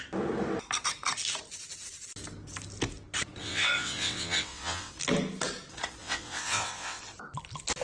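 Kitchen utensils and ingredients against a glass mixing bowl: a quick series of sharp clinks and knocks with short scraping noises in between.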